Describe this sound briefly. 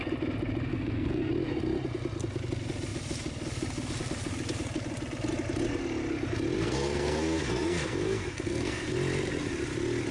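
ATV engine running under changing throttle, revving up and down several times.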